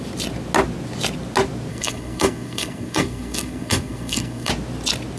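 Rigid plastic trading-card holders clicking against each other as a stack is flipped through card by card. There is a sharp click about every three-quarters of a second, with fainter clicks in between.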